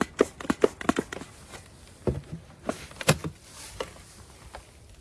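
A tool scraping and tapping on the wooden top bars of an open beehive's frames. There is a quick run of strokes, about four a second, then a few separate knocks, the loudest about halfway through.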